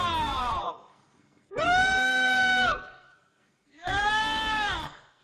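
A man's voice crying out in three long, drawn-out wails, choked with emotion as he weeps in awe. The first cry slides down in pitch and the second is held level.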